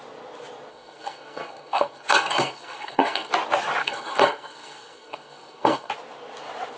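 Cardboard tea box being opened by hand: the top flap is pried and pulled up with rustling cardboard and several sharp snaps and knocks between about one and a half and five and a half seconds in.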